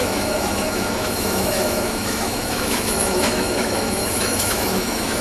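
Semi-automatic cotton wick-making machine running steadily: a continuous mechanical whirring and rattling with a steady low hum underneath.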